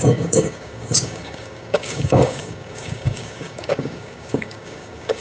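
Hands patting and working sticky sweet potato bread dough on a wooden board: soft, scattered pats and squishes, with one louder thump a little over two seconds in.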